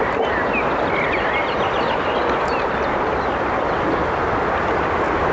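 Woodland outdoor ambience: a steady, even background hiss with a few faint, short bird chirps about half a second in, and a couple of light taps near the start.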